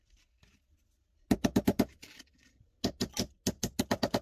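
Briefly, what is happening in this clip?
Several quick runs of light hammer taps, as a small hammer drives pushpins through sandpaper into a wooden stick.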